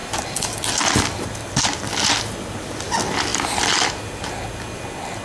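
A plastic snack canister handled by a baby: a few sharp knocks, the loudest about a second in and just after two seconds, then a run of small clicks.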